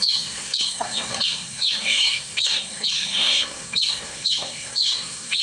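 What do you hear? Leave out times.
Oriental short-clawed otters calling.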